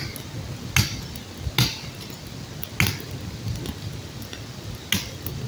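Machete chopping a dead branch: five sharp blows at uneven intervals, the first four about a second apart and the last after a longer pause.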